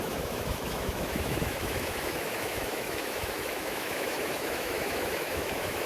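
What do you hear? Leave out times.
Steady rush of white water over the boulders of a fast, rocky mountain river.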